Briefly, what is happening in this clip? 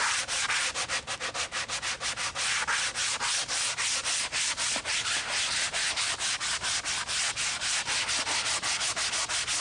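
Hand sanding with a coarse 80-grit sanding sponge, rubbed in quick, steady back-and-forth strokes over spackle on a foam model-airplane wing.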